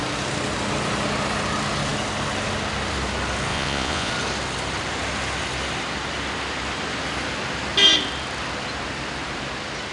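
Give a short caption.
Road traffic ambience.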